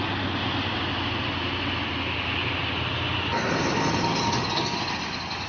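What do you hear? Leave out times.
Heavy diesel truck engines running as loaded Mitsubishi Fuso dump trucks pass close by on the road, with a steady low hum and tyre hiss.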